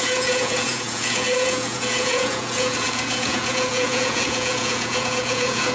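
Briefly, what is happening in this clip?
Metal-cutting band saw running with an MK Morse 10 tpi bimetal blade, cutting dry without coolant through a roller blind's polyester fabric and aluminium tube.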